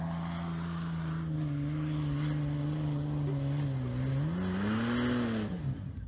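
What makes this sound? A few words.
4WD engine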